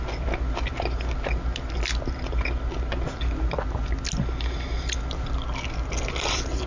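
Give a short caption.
Close-miked biting and chewing of a crispy chicken wing dipped in ranch.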